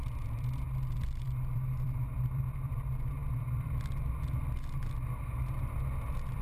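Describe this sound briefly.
Peugeot 206 GTI S16's 2.0-litre 16-valve four-cylinder engine pulling hard at speed, heard from inside the cabin with loud tyre and wind noise. There are a couple of brief knocks.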